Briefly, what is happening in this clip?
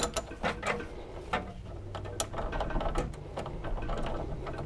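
Socket ratchet clicking in quick runs with short pauses, working a brake line fitting loose from the proportioning valve.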